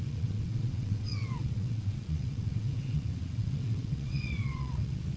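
Young abandoned kitten meowing: two short high meows about three seconds apart, each falling in pitch, with a fainter one between them.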